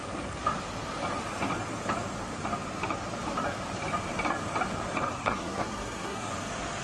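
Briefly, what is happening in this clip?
An HTM articulated tram running past on street track.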